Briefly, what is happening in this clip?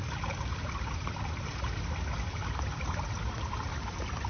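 Running water pouring and trickling, with raindrops dripping after heavy rain.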